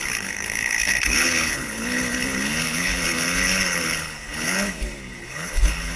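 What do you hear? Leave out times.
Motocross bike engine revving up and down as it is ridden hard around a dirt track, heard through an action camera mounted on the bike, with scattered sharp knocks and rattles.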